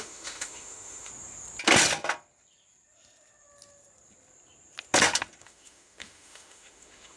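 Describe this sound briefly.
Stones tossed one at a time into a metal bucket.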